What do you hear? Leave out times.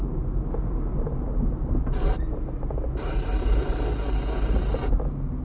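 Low, steady rumble of a car's engine and tyres heard from inside the cabin while driving slowly in traffic. A few brief, brighter sounds cut in over it.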